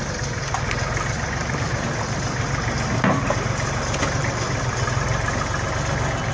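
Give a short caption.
Kubota 38 hp compact diesel tractor engine running steadily.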